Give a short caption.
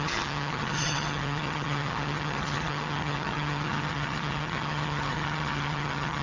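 Mitsubishi Fuso Canter tipper truck running steadily as its hydraulic ram raises the tipper body, a low even hum.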